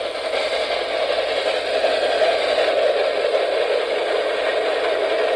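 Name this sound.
film projector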